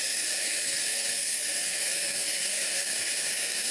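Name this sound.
steam locomotive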